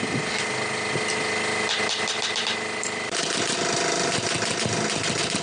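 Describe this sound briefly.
Pneumatic nail gun driving nails into a wooden chair frame: sharp shots, some single and some in quick runs.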